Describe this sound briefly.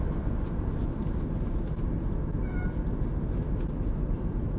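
Steady low rumble inside a car's cabin, with faint light ticks over it.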